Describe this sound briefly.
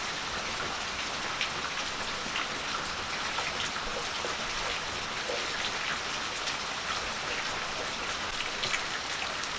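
Pickle masala of pearl onions, spice powders and curry leaves sizzling and crackling steadily in hot oil in a metal pan.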